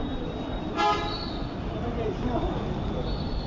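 A single short horn toot about half a second in, over background street noise and faint voices.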